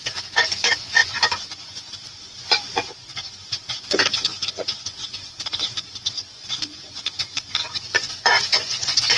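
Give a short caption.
Chopped garlic sizzling in hot oil in a non-stick frying pan. A metal spatula scrapes and clicks against the pan as it stirs.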